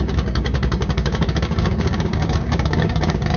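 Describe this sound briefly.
Street drag cars idling with a lumpy, choppy idle and short revs at the starting line.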